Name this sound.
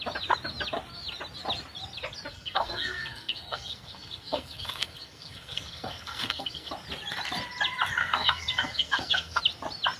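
junglefowl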